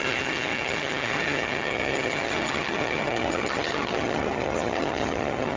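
Subway train pulling away on the L line. A steady electric motor whine stops about half a second in, then the wheels rumble on the rails as the train recedes, with a few sharp clicks over rail joints about three and a half seconds in.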